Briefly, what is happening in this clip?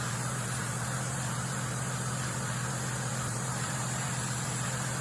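Airbrush compressor running steadily, humming under the hiss of air from a gravity-fed airbrush spraying thinned primer.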